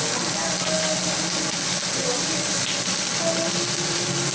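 Lamb slices sizzling on a hot ridged Hokkaido-style (jingisukan) grill pan: a steady frying hiss dotted with small pops and crackles of spitting fat.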